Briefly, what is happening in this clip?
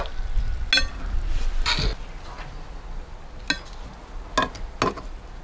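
Metal kitchen tongs clicking and tapping against a frying pan and a ceramic plate as fried liver slices and tomato halves are lifted and set down: about a dozen scattered sharp clicks.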